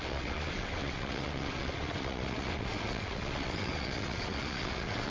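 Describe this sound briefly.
Steady road and wind noise of a car cruising at highway speed: an even rumble of tyres on pavement with a faint whine above it, unchanging throughout.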